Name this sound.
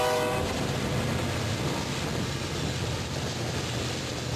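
train horn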